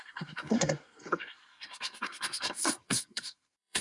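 Quick, irregular scratching and rustling close to a microphone, a fast run of short scrapes, ending in a single sharp click.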